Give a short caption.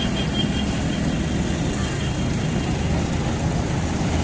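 Busy city road traffic: a steady rumble of engines running and passing, with horns.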